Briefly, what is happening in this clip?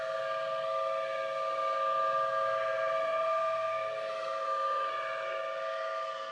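Federal Thunderbolt 1000T civil defense siren sounding a steady tone for a tornado drill.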